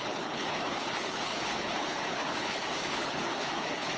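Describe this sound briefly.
New York City Subway R160 train pulling out of an underground station.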